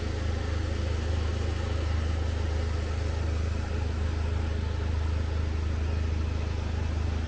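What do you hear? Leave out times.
Haas TM-1 CNC mill running an end mill through aluminium: a steady whine of several high tones.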